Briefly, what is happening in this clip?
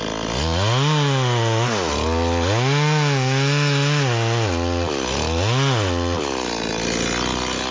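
Two-stroke chainsaw cutting wood, held at full throttle for long stretches.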